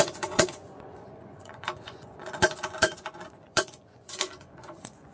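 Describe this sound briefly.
Sharp metallic clicks and clinks, about a dozen at irregular spacing, from a steel ball-bearing drawer slide and a metal punch being handled against a welded steel tube frame on a steel welding table.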